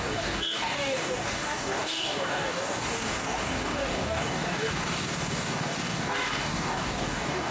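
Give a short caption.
A crowd of voices chattering over street traffic, with car horns honking several times.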